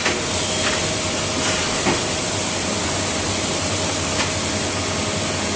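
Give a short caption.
Liton MHZ1560AX600II automatic finger-joint machine line running in a factory hall: a steady, loud machine noise with a faint steady whine, broken by short clacks and knocks at irregular moments.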